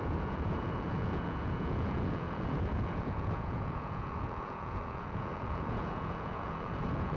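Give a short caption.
Wind rushing over the microphone of a camera on a moving motorcycle, with the motorcycle's engine running underneath.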